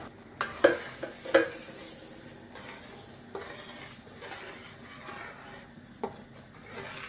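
A spoon stirring a pot of stew over a light frying sizzle, knocking against the pot several times, with the two loudest knocks about a half and one and a half seconds in.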